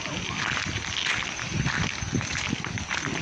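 Footsteps of people walking over rough ground, a run of irregular short steps, with brief faint voices in the background.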